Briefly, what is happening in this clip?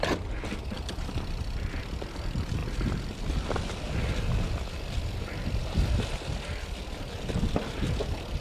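Mountain bike rolling over snowy, muddy singletrack: tyre and trail noise with wind buffeting the microphone, and scattered knocks and rattles from the bike over bumps.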